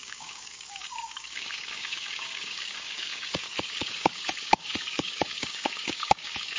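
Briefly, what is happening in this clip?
Whole fish deep-frying in a wok of hot oil.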